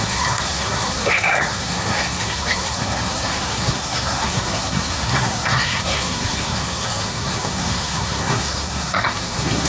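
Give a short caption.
Backhoe engine running steadily while its bucket repeatedly smashes into a wrecked car body, giving about a dozen loud, separate metal crashes and crunches spread through.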